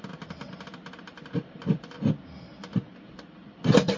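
Tabletop guillotine paper cutter being worked on printed card stock: light rapid ticking for about a second and a half, then several dull knocks, the loudest near the end.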